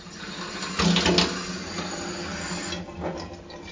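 Water running from a TOTO TKJ31UF3 single-lever kitchen mixer faucet into a stainless steel sink, a test run of its newly fitted THY582N cartridge. The flow starts as the lever is lifted, is strongest about a second in, and stops abruptly about three seconds in when the lever is closed.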